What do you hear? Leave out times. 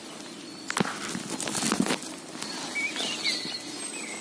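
Outdoor ambience: small birds chirping on and off over a faint low hum.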